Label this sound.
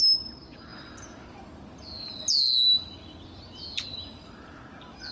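bird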